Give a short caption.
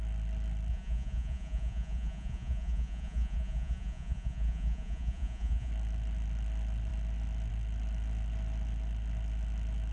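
Small boat's motor running under way.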